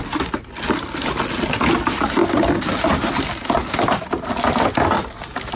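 Clear plastic bag crinkling and crackling as a hard plastic toy throne is pulled out of it, with irregular rustles and small clicks throughout.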